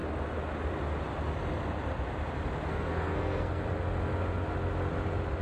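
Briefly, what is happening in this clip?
Motor scooter being ridden at steady speed: a constant low engine hum under road and wind noise.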